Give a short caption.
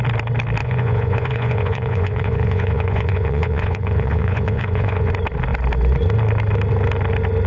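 Yamaha Vmax 1700's V4 engine running while riding, heard from a camera mounted on the bike, with wind and road noise.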